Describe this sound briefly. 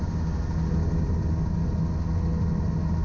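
Helicopter in flight: steady, loud drone of engine and rotor, a deep rumble with a thin steady whine over it, holding level without change in pitch.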